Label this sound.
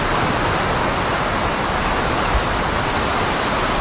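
noise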